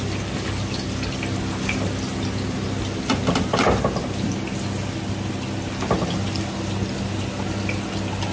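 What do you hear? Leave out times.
Oil frying faintly in a pan on a gas stove over a steady hum, with a few sharp clinks of utensils.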